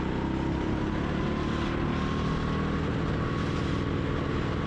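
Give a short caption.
Go-kart engine running hard, its pitch rising and falling as the throttle is worked.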